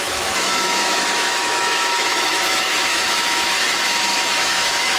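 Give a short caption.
iRobot Roomba robot vacuum running across a tiled floor: a steady motor-and-brush whir with a thin, high whine on top.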